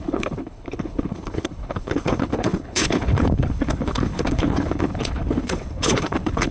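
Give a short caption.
Tin snips cutting out sections of a sheet-steel rain head: an irregular run of sharp metallic snips and clicks, mixed with the thin metal box being handled and rattling.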